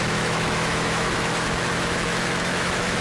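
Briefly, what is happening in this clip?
Subaru Impreza WRX's turbocharged flat-four at speed on a circuit, mostly buried under a loud, steady rush of wind and road noise.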